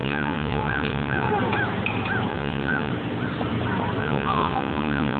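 A dog barking over and over in short, high yaps, roughly two a second, over a low steady hum.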